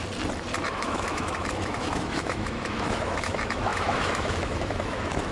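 Wind buffeting the microphone with a steady low rumble, mixed with the rolling noise and irregular clicks and rattles of a bicycle being ridden.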